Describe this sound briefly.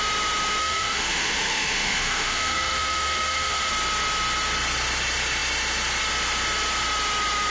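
MJX F45 RC helicopter in flight, heard from its own onboard camera: a steady high electric whine from its motors and rotors.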